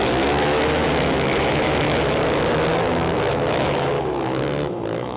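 A pack of dirt-track racing motorcycles running hard around the oval, several engines revving and overlapping at once. The sound eases off slightly about four and a half seconds in as the pack moves away.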